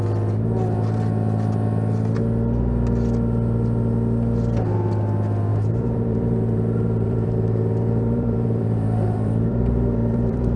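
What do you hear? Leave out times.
Kubota KX018 mini excavator's three-cylinder diesel engine running steadily while the bucket digs.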